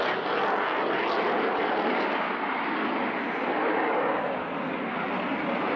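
Aircraft flying overhead: a loud, steady rushing engine noise with no clear pitched note.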